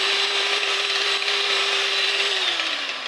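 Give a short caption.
Electric hand beater whipping eggs until frothy.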